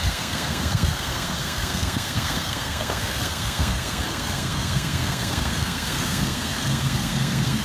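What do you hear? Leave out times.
Steady outdoor background noise with wind rumbling on the microphone.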